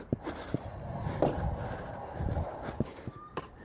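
Stunt scooter on concrete: a few sharp knocks of the wheels and deck striking the ledge and ground, the loudest about one and a half seconds in, then wheels rolling, and a quick double knock near the end.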